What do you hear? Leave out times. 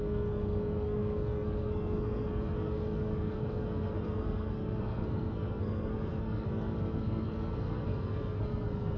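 A car engine accelerating hard up through the gears.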